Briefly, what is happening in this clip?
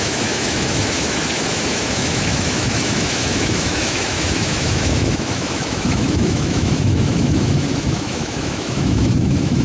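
Heavy downpour in a thunderstorm.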